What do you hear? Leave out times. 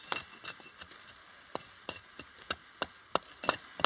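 Wood being struck and broken.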